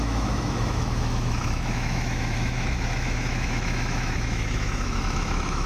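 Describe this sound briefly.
Sonalika DI 750 tractor's diesel engine running hard under load as it tries to pull free while stuck in deep mud.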